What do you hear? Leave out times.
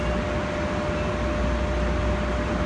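Electric locomotive standing at the platform with its equipment running: a steady deep hum with a constant high tone.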